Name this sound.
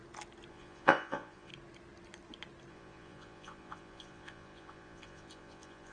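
coffee dripping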